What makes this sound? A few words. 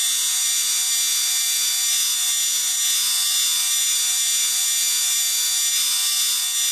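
belt grinder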